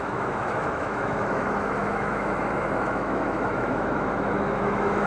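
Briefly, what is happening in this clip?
Welger AP53 conventional baler working behind a Massey Ferguson 6150 tractor, making and pushing out hay bales, with the tractor engine running.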